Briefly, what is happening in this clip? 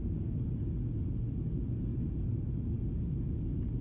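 Steady low cabin rumble of a Boeing 737-800 in flight, its CFM56 jet engines and the airflow heard from inside the cabin during the descent through cloud.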